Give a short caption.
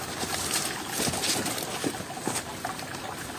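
Rustling of leaves and brush and footsteps on dry leaf litter as people push through dense undergrowth, with irregular faint crackles and snaps of twigs.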